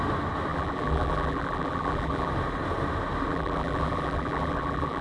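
Motorcycle engine and wind rush on the microphone at a steady cruise of about 105 km/h: a continuous roar with a thin steady whine.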